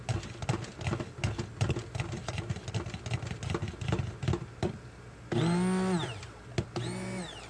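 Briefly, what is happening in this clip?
Immersion stick blender run in short pulses in thick hot-process soap batter.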